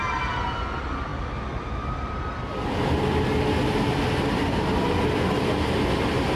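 Electric freight train on the rails: a high whine that sinks slightly in pitch, then, after an abrupt change about two and a half seconds in, the steady rumble and rattle of the train running.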